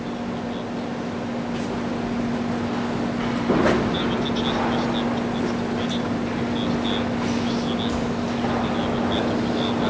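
Echoing room sound of a large church nave full of visitors: a diffuse background of people moving and murmuring under a steady low hum, with a single knock about three and a half seconds in.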